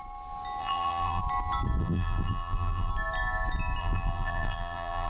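Wind chimes ringing, with many tones struck one after another and left to ring together, over a low, uneven rumble of wind.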